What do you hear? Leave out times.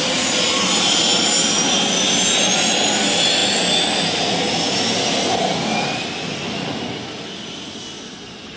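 Gas turbine engine of an MTT Y2K Superbike, a Rolls-Royce Allison 250 turboshaft, running with a jet-like rush and a high whine that shifts in pitch as the bike rides off.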